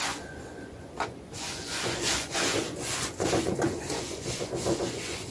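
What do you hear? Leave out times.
Rubbing and scrubbing over a wooden tabletop in three spells of strokes, with a few light knocks of things being moved between them.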